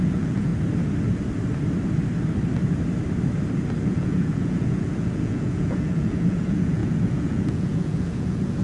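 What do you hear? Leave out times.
Cabin noise of a Boeing 787-9 in flight after takeoff: the steady low roar of its GE GEnx engines and the airflow past the fuselage, heard from a window seat over the wing.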